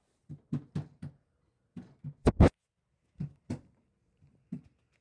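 Irregular knocks and thumps of a phone being handled and bumped against its microphone, the loudest pair about two and a half seconds in, stopping near the end.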